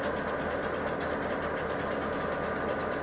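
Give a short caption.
Diesel-electric locomotives idling steadily while stopped, an even engine hum with steady tones that does not change.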